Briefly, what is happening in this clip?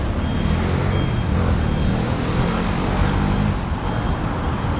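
Road traffic: cars and a truck passing over a steady low rumble.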